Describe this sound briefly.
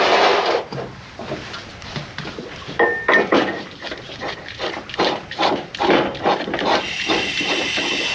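Clicks, knocks and scrapes of a small green propane cylinder being taken from a plastic tote and set against a Coleman portable grill's regulator.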